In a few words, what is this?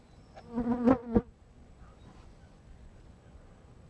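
insect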